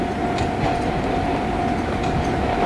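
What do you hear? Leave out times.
JR 117 series electric train pulling out and approaching from a distance: a steady low rumble with scattered sharp clicks and knocks from the wheels on the track.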